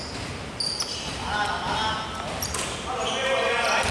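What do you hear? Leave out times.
Indoor basketball game in a large hall: a basketball bouncing on the wooden court amid players' indistinct, echoing voices.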